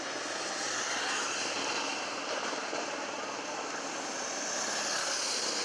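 Steady engine noise of motor vehicles, swelling briefly about half a second in and again near the end, as motorcycles approach along the street.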